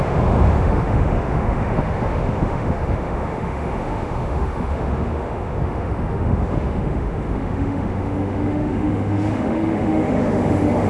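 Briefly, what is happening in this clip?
Wind rushing over the microphone of a camera on a moving bicycle, mixed with the rumble of street traffic.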